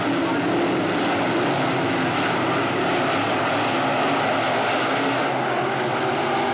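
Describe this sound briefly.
A field of dirt-track sportsman race cars running at racing speed, their engines loud and continuous as the pack goes around the oval.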